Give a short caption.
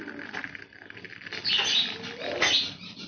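Hot cinnamon water poured from a steel bowl into a glass tumbler, a steady splashing trickle, while pet parrots chirp and squawk a few times over it.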